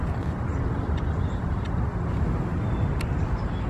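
Steady low outdoor rumble of background noise, with a few faint short high chirps and small clicks scattered through it.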